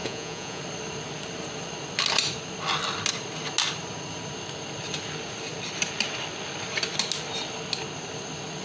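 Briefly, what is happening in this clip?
Butane blowtorch hissing steadily as it melts lead, tin and bismuth together in a quartz crucible. Several sharp clinks of metal against the crucible sound at intervals, about seven in all.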